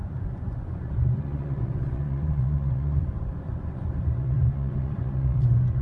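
Car interior noise while driving: the engine and tyres make a steady low rumble that swells and eases a little.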